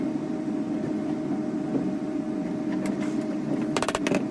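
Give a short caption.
Small oxy-fuel welding torch flame hissing steadily with a low hum as lead sheet is welded.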